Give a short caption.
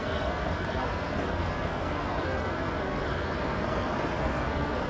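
Truck diesel engine running steadily as a Volvo FH tractor unit pulls slowly away.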